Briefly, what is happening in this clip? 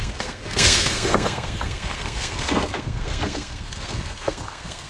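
Black plastic garbage bags rustling as they are handled inside plastic wheelie bins, over a steady rumble of wind on the microphone.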